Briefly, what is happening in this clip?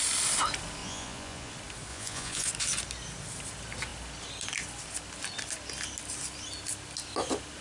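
A long breath blown through the lips onto wet alcohol ink to push it across the sheet.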